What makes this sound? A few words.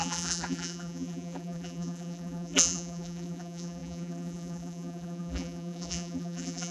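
stirring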